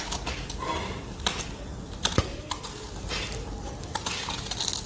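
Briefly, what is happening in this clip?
Raw green banana being cut into rounds over a steel bowl of water: scattered faint clicks and scrapes of the blade and of slices falling against the bowl.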